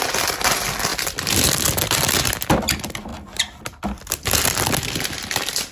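Thin plastic LEGO parts bag crinkling as it is handled and torn open, with short clicks of loose bricks shifting inside.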